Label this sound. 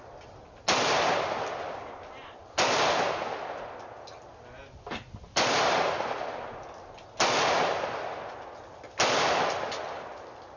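gunshot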